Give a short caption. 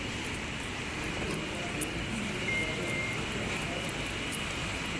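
Steady background hum.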